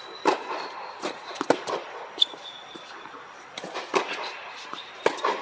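Tennis rally on an indoor hard court: a string of sharp pops as the ball is struck by rackets and bounces on the court, echoing under the dome, with a brief shoe squeak about halfway through.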